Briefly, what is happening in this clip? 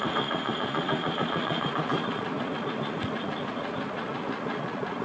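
Single-cylinder Petter diesel engine of a miniature railway locomotive running, with a steady, rapid, regular beat.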